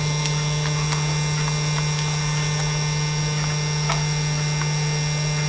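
Steady electrical mains hum, with a few faint light clicks as a hand handles a metal model locomotive.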